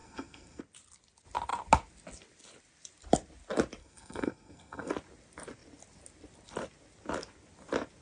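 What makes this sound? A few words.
chalk chewing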